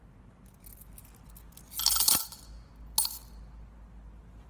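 Coins dropped into an offering bowl: a loud clinking burst of a handful landing about one and a half seconds in, then a second, shorter clink about a second later.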